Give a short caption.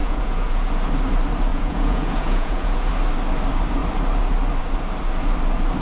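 Wind buffeting a handlebar-mounted action camera's microphone on a moving bicycle, with no wind reduction applied: a steady, heavy low rumble under a constant rolling hiss.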